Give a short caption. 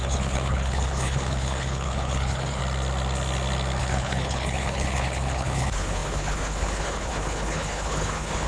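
Mitsubishi PS100 four-cylinder diesel marine conversion running steadily under way, a deep even drone.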